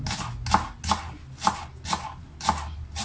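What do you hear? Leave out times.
Kitchen knife chopping spring onions on a plastic cutting board.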